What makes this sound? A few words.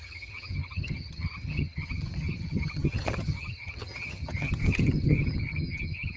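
frogs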